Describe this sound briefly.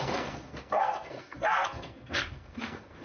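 West Highland White Terrier barking excitedly at the mail.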